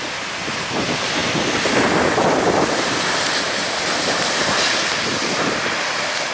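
Vietjet Air Airbus jet airliner's engines during the landing rollout, heard as a broad rushing noise that swells about a second in and then holds: engine reverse thrust as the aircraft slows after touchdown.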